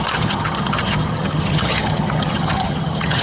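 Footsteps on a gravel path, a run of irregular short scuffs and crunches as a person walks a puppy on a leash, with a low steady hum underneath.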